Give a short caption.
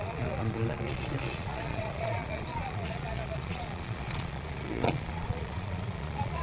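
Vehicle engines at a roadside.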